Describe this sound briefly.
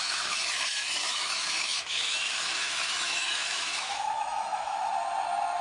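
Electric drive motor and gearing of a Yigong YG-258E remote-control dump truck running with a harsh, steady rasping whir.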